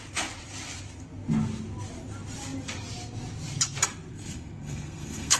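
A few sharp clicks and taps: two near the start, a pair about three and a half seconds in and another pair near the end, with faint low sounds between them.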